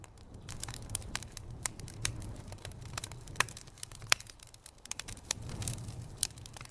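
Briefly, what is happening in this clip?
Wood fire of split logs crackling.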